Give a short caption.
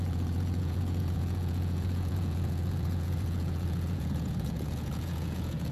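Rolls-Royce Merlin V12 aero engine of a vintage hydroplane running on short open stub exhaust pipes, still warming up after a cold start.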